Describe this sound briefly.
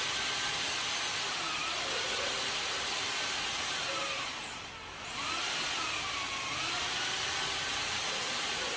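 Cordless drill spinning a drum-type spring drain snake as its cable is fed into a clogged kitchen sink drain.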